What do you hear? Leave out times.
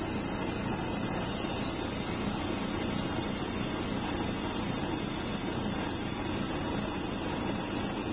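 Gas torch flame blowing against a copper lamp shade, a loud steady hiss that does not let up.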